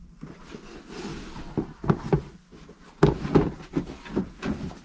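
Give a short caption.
Knocks, thumps and rustling of household items being handled and shifted around.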